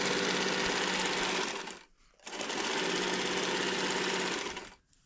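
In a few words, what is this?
sewing machine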